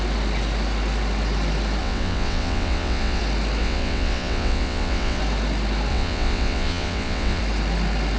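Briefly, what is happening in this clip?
A steady low hum under an even hiss, unchanging throughout, with no distinct events.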